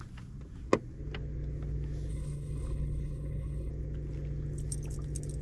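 A boat motor comes up to speed with a steady, droning hum about a second in, just after a sharp click, as the boat moves to follow a hooked musky.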